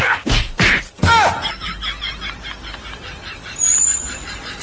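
A run of loud percussive hits, about three a second, stopping about half a second in, followed by a short falling tone and then a quiet steady background.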